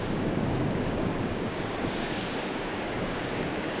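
Fly reel's click-pawl ratcheting as line is wound in on a hooked bonefish, in uneven spells, over a steady rush of wind and surf.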